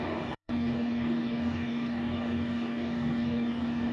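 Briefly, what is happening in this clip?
Fire engine running steadily with a constant low hum, heard in several short clips joined by abrupt cuts.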